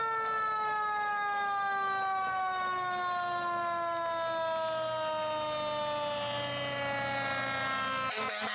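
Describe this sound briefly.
Fire hazmat truck's siren winds up to a high pitch.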